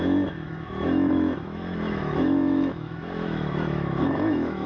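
YX160 single-cylinder four-stroke pit bike engine under throttle while riding, revving up and easing off in three strong surges in the first three seconds, then running lower with a wavering pitch.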